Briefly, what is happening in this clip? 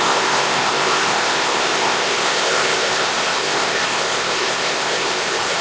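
Small waterfall, the Ciucaș cascade on the Hășdate stream, pouring into a rock pool: a steady, even rush of falling water.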